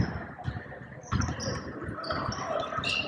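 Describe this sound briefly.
Basketball shoes squeaking sharply and repeatedly on a hardwood gym court, with a few dull thuds among them.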